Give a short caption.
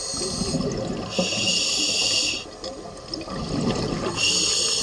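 Scuba diver breathing through an open-circuit regulator underwater.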